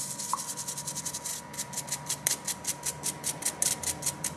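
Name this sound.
toothbrush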